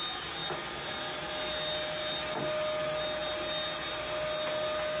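Corded stick vacuum cleaner running steadily with a constant whine as it is pushed over a wood floor, with two light knocks, about a second in and halfway through.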